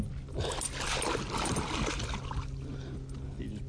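A burst of splashing and rattling from about half a second to two seconds in, as a northern pike held in a landing net is unhooked from a bucktail with pliers. A faint steady low hum lies underneath.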